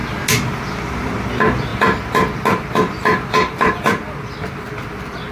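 Small hammer striking a Fiat 480 tractor's steel brake shoe, with new brake lining on it, against a post stand: one blow, then a quick run of about nine blows, about three a second, each with a short metallic ring.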